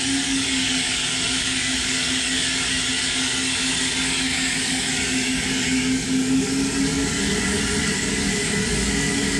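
SuperFlow SF-600 flow bench running at test pressure, its motors making a steady vacuum-like roar with a humming tone as they draw air through a ported Hemi cylinder head's intake port. The hum shifts pitch about six and a half seconds in.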